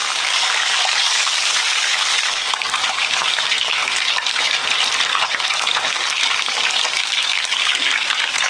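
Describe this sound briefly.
Whole fish deep-frying in hot oil in a large wok.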